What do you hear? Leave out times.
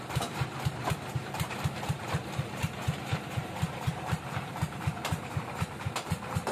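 Engine of a bandsaw mill running steadily.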